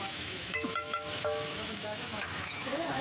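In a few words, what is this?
frying food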